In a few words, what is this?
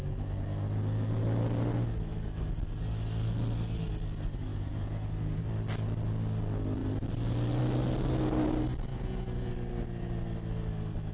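motorcycle engine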